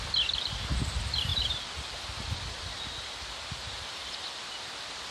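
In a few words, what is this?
wind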